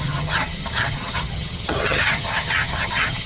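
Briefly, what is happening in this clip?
A spatula stirring and scraping semolina halwa in a nonstick pan.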